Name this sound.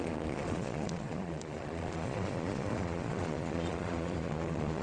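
motor scooter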